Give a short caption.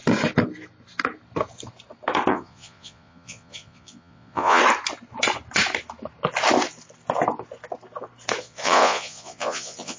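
Plastic shrink-wrap being torn and pulled off a trading-card box, with irregular crinkling and crackling.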